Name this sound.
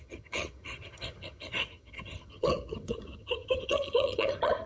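laughter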